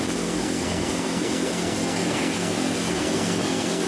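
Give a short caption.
A steady rushing noise with a low hum underneath.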